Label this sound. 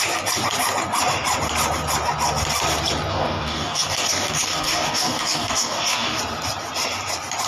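hacksaw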